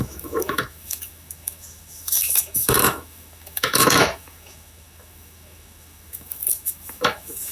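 Scissors snipping paper: a few short, separate cuts, the two loudest just past the middle.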